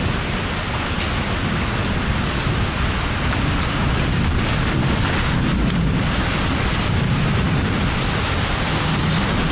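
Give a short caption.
Heavy rain pouring down in a dense, steady hiss, with a low rumble rising and falling beneath it.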